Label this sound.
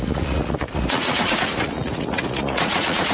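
machine gun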